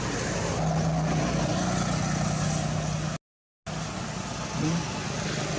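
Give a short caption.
Motor vehicles passing.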